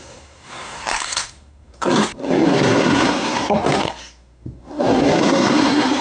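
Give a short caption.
Knives slicing down through a packed block of kinetic sand.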